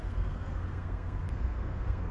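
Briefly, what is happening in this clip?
Liquid-fuel camp stove being primed: the priming flame burns with a low, steady rumble that carries on as the flame dies down.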